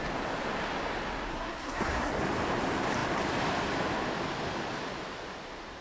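A soft wash of noise like surf or wind, with no tune or beat, swelling about one and a half seconds in and fading away near the end.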